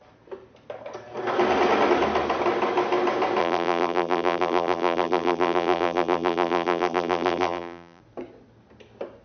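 Singer Tradition domestic sewing machine running at a steady speed for about six seconds as it sews the dotted stitch: a rapid, even needle clatter over a steady motor hum. It starts about one and a half seconds in and stops near the end, with a few small clicks before and after.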